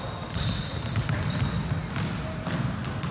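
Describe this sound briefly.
Several basketballs being dribbled on a hardwood gym floor, a quick overlapping patter of bounces, with short high squeaks of sneakers on the court.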